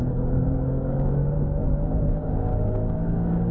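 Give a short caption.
Porsche 911 rally car's flat-six engine.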